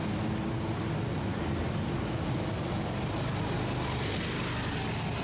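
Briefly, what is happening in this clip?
Street traffic of motorcycles and cars driving past, their engines rising and falling in pitch as each goes by, with some revving.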